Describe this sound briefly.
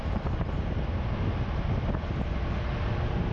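A motor vehicle driving: a steady engine hum with road noise.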